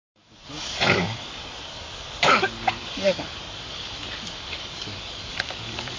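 A person's voice: two short, loud, noisy vocal bursts about a second and a half apart, then a brief spoken word, over steady room noise.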